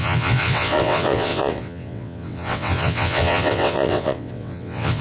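Kitchen knife chopping a leek on a wooden board: quick runs of repeated cutting strokes, several a second, broken by two short pauses.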